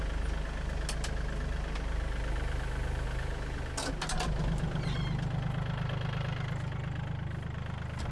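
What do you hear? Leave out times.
Compact tractor's engine running and revving in surges as its front loader digs into a soil pile.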